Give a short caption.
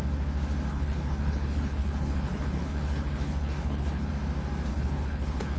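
Steady low mechanical hum of a running machine, unchanging throughout, with a couple of faint clicks.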